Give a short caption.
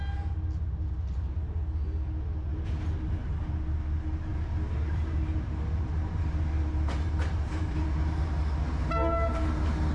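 Diesel locomotive of a freight train approaching, its engine rumble growing louder as it draws near.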